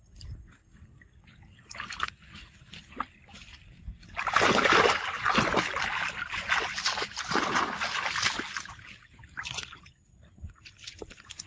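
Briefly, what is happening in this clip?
Macaques splashing and wading in a shallow pool of water. There are scattered small splashes and drips.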